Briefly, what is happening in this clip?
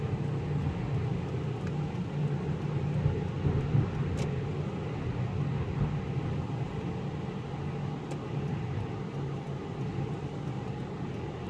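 Steady road noise heard inside a moving car on a wet highway: engine and tyres running at cruising speed.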